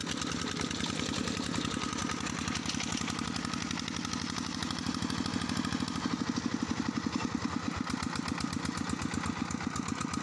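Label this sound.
tractor engine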